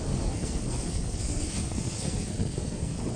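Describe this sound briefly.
Storm-driven waves on the Sea of Galilee breaking and washing over dark boulders on the shore, a steady surging hiss, with strong wind buffeting the microphone.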